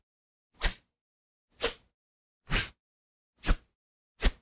Sound effects > Objects / House appliances
custom leo light swipe sound final 07252025
sword swipe inspired by tmnt 2012. prop used from wooden backscratcher and or silverware fork.